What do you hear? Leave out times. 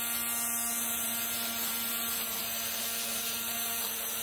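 Wild Badger Power 40V brushed-motor cordless string trimmer running at a steady high whine in edging position, its line cutting grass along the edge of a wooden board.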